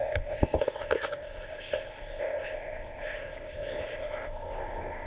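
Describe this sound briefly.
Muffled underwater sound from a submerged camera: a steady low rumble of moving water with a continuous mid-pitched hum.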